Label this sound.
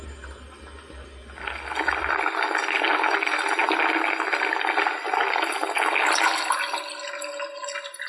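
boiling water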